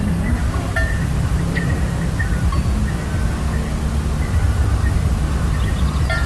Lupane, Zimbabwe - On the way to the village borehole…
I’m joining Thembi and her sister fetching water from the local borehole. We walk for about 20 minutes through the bush before reaching the borehole….
The recordings are archived at: